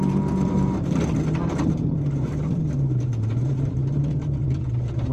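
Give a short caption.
VW Polo 1.4 16V rally car's four-cylinder engine running hard, heard from inside the cabin over steady road noise. The revs hold steady for most of the time.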